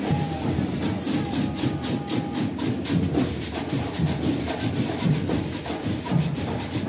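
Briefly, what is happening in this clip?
Marching band percussion playing a fast, steady beat, loud and dense with many closely spaced drum hits.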